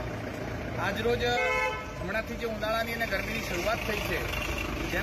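Street traffic with a vehicle horn honking briefly about one and a half seconds in, under ongoing men's speech.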